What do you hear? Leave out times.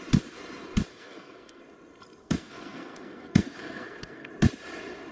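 Beretta 1301 Tactical 12-gauge gas-operated semi-automatic shotgun fired in quick strings.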